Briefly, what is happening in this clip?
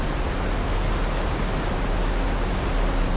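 Harbour ferry underway: a steady rush of wind and churning wake water on its open stern deck, with a deep rumble underneath.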